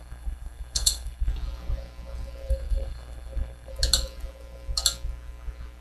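A few faint computer mouse clicks, about three, over near-silent room tone.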